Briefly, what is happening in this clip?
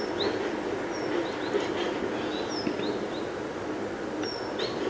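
Small birds chirping: short, high call notes, some falling and some hooked upward, repeated irregularly over a steady background hum, with a few faint clicks.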